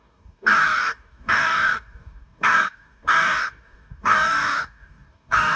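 Hand-blown wooden crow call giving six loud caws, about a second apart, some short and some drawn out.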